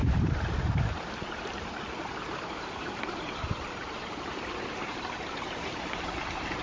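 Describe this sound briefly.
Shallow stream trickling over stones, a soft, steady water sound.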